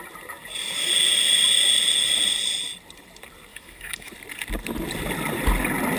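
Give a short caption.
Scuba regulator breathing: a steady hiss with a thin high whistle on each inhale.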